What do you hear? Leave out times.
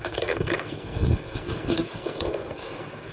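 Scattered light clicks and rustling of gloved hands working plastic wiring connectors and hoses around a motorcycle's air cleaner box as they are unplugged, over a faint steady low hum.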